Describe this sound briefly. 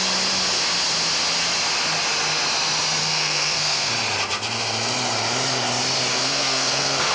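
Turbocharged diesel engine of a modified John Deere pulling tractor running flat out under the load of a pulling sled.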